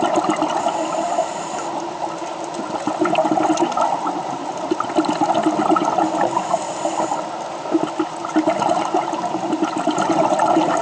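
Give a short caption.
Scuba diver breathing underwater through a regulator: bursts of exhaled bubbles.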